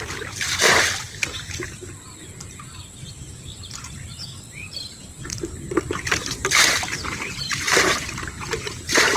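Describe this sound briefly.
Muddy water being bailed out of a shallow paddy pool with a plastic bucket to drain it.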